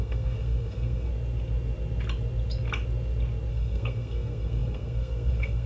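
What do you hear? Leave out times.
A person chewing a soft jelly gummy candy.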